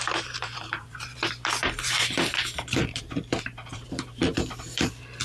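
Folded paper rustling and crinkling as hands pinch and collapse its layers into shape and press them flat, in short, irregular crackles.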